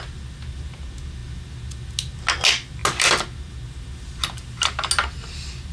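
Light metallic clicks and clinks of small hand tools and oboe keywork being handled on a workbench: a scattering of sharp ticks, the loudest two a little past halfway, over a steady low hum.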